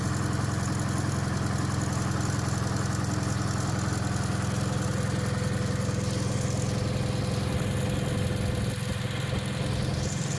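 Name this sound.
engine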